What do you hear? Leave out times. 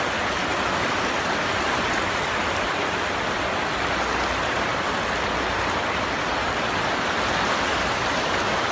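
A river in full flood rushing past: the fast, churning water makes a steady, even rushing noise.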